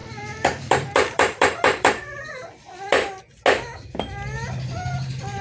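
Hands patting and pressing down chopped straw substrate in a plastic crate: a quick run of about six sharp pats about half a second in, then two more single pats a little later.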